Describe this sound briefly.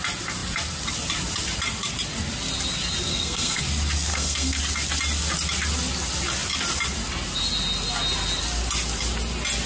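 Green-mussel omelettes (hoi tod) sizzling in oil on a large flat griddle, with metal spatulas scraping and clinking against the pan again and again.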